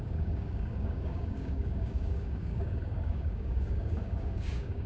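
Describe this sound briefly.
Salon hood hair steamer running with a steady low hum.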